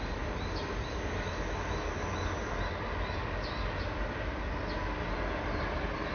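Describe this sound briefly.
Steady outdoor background noise, a low rumble with an even hiss over it, and faint high chirps repeating throughout.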